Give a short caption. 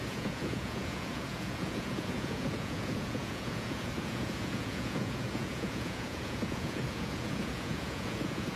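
A dense barrage of aerial fireworks shells bursting together: a continuous low rumble of overlapping booms mixed with steady crackling, with no single burst standing out.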